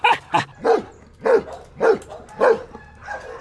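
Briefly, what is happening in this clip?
A run of animal calls.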